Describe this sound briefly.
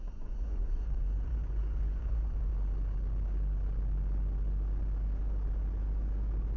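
Lorry's diesel engine running under way, heard from on board as a loud, steady low rumble.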